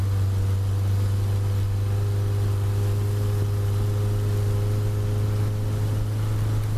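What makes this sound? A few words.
car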